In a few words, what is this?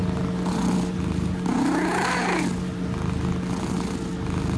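cat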